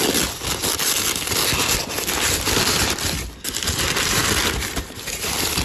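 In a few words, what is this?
paper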